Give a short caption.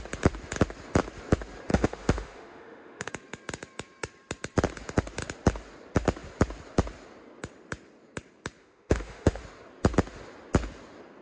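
Fireworks going off: a string of sharp bangs and booms at irregular spacing.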